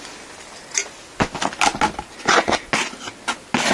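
Corrugated cardboard shipping box and its packing tape being handled open after the tape has been cut: an irregular run of short scrapes and crackles starting about half a second in.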